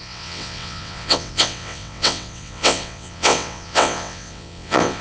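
Hammer driving nails into framing lumber, about eight sharp blows at uneven spacing, some leaving a faint metallic ring. The last blow is the loudest.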